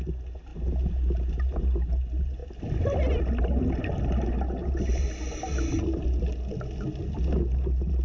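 Underwater water noise picked up by a camera in its housing: a steady low rumble with crackling, dipping briefly a few times, and a hiss lasting about a second around four and a half seconds in.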